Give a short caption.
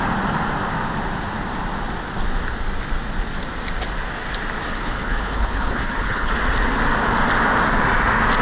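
Road traffic: several cars pass one after another, each swelling up and fading away, over a steady low rumble.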